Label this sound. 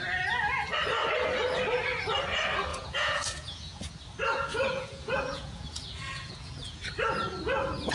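animal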